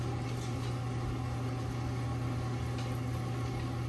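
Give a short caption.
Wood fire burning in a wood stove's firebox, with a few faint crackles over a steady low hum.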